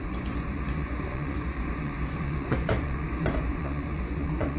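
Silicone spatula scraping the egg-and-potato mixture out of a plastic bowl into a frying pan, with a few light knocks against the bowl in the second half, over a steady low hum.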